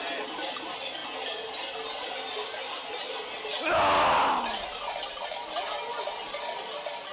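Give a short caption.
Large Krampus bells clanging and jangling continuously as the costumed Krampus figures move.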